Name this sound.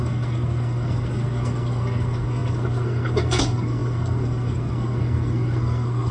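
pan lid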